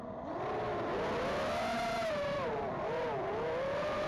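FPV quadcopter's electric motors and propellers whining, recorded by the onboard camera. The pitch starts low, climbs over the first two seconds, dips briefly about three seconds in and climbs again as the throttle changes.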